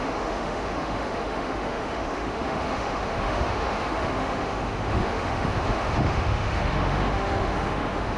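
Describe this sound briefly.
Engine-driven generator running steadily.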